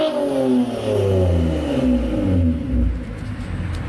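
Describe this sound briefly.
Toyota Camry exhaust with the muffler and both resonators deleted.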